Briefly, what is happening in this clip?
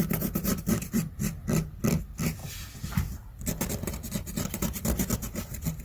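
Felt-tip marker scratching over a canvas tote bag in quick back-and-forth colouring strokes: a fast, continuous run of short scratches.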